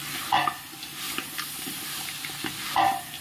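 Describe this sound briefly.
Raw mango pieces and jaggery being stirred in a large pot on the stove, over a low sizzle.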